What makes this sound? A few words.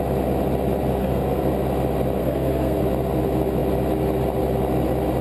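tractor engine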